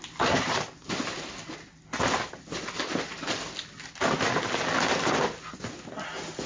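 Brown paper bag and packaged ingredients crinkling and rustling as they are handled and packed back into the bag, in irregular bursts of about a second each.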